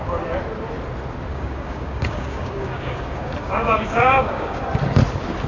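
A football struck hard on artificial turf, one sharp thud near the end, after a player's shouted call about three and a half seconds in, over a steady low hum.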